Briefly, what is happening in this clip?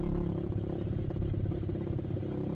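Yamaha Vixion's single-cylinder four-stroke engine running at a steady cruise, heard from the rider's seat with wind and road rumble underneath.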